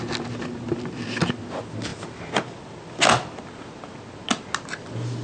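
Small plastic clicks and rustles as the drive bay cover on the underside of a Lenovo ThinkPad E545 laptop is fitted back on, with one sharp click about three seconds in.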